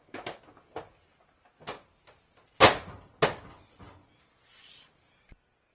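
Tinted plastic side panel of a da Vinci 3D printer's enclosure being pressed and snapped back onto its frame by hand: a run of plastic knocks and clicks, the two loudest about two and a half seconds in, half a second apart.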